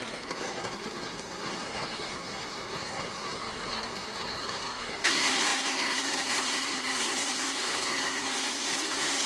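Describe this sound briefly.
Union Pacific 844 steam locomotive running at speed, heard alongside as a steady rumble with air noise.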